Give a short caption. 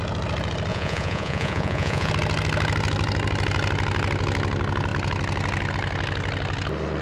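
Vintage propeller biplanes flying display passes, their piston engines and propellers droning steadily. The pitch falls as an aircraft passes, and the sound changes abruptly several times as the shots cut from one aircraft to another.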